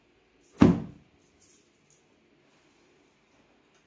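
Freshly washed duvet cover shaken out hard twice, about a second apart, each shake a loud flapping snap of fabric. A few soft fabric rustles follow, fainter, near the end.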